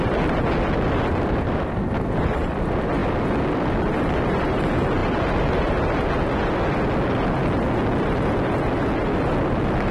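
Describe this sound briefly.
Freight train of covered wagons rolling past close by, a steady rumble of wheels on rail, overlaid with strong wind rushing on the microphone.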